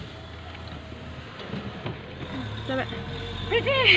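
Car cabin noise: the steady low rumble of the car, with a deeper drone coming in about three seconds in, and short bits of voices over it near the end.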